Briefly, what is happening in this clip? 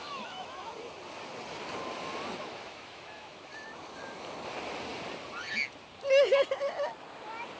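Small waves breaking and washing up onto the sand at the water's edge, a steady surf hiss.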